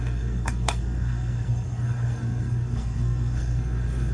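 Light switches clicking off: two clicks close together about half a second in and another near the end, over a steady low hum.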